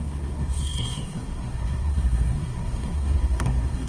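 A steady low rumble with a faint electrical whine, a brief high squeak about a second in, and a few computer mouse clicks near the end.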